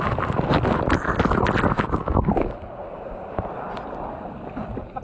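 Water rushing and a body sliding fast down a free-fall waterslide tube: a loud, rough rush with scattered knocks. About two and a half seconds in it drops suddenly to a quieter splashing hiss as the rider skids out into the water-filled runout.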